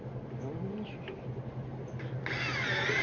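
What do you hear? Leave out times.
Cordless drill driving into the edge of a structural insulated panel: after a few light clicks and knocks.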